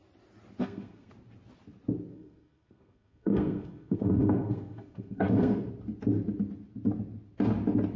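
Plywood section of a rail-type extension bed being pulled out by its fabric strap handle: wood sliding and knocking in a series of loud scraping bursts about once a second, starting a few seconds in after a couple of light knocks.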